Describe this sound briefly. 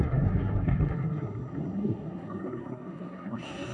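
Scuba diver breathing through a regulator underwater.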